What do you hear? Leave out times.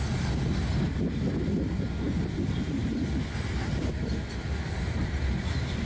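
Freight train of open hopper cars rolling past: a loud, steady rumble and clatter of steel wheels on the rails.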